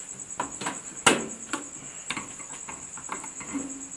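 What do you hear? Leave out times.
Scattered light clicks and knocks as a power cord and plug are handled against a stainless steel deep fryer and its plastic wrapping.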